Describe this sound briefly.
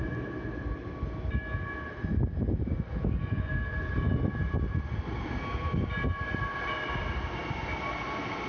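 Light-rail train pulling into an underground station: a continuous low rumble of the train on the rails, with steady high-pitched tones from the train over it.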